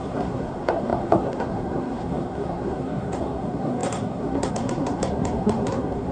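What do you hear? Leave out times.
Scattered light clicks and taps of hand tools and small parts being handled while an antique breadboard radio is reassembled.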